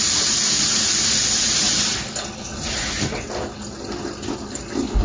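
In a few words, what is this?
water tap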